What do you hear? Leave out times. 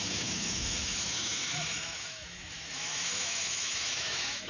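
Narrow-gauge steam locomotive blowing steam from its open cylinder drain cocks as it moves off.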